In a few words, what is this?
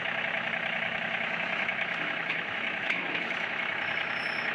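tractor engine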